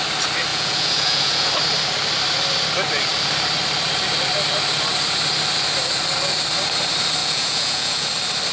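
A vehicle engine idling steadily, a low even hum, with a few light clicks and faint voices in the background.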